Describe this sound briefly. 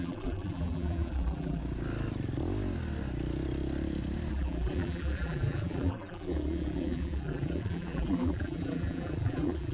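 Off-road dirt bike engine being ridden hard, its revs rising and falling constantly.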